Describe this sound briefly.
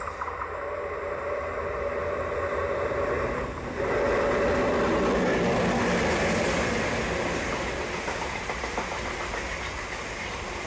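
Renfe Tren Hotel passenger train passing at speed.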